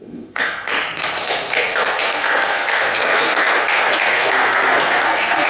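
A congregation applauding: many hands clapping together, starting suddenly under half a second in and carrying on steadily.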